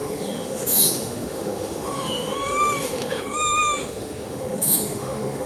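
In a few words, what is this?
animal call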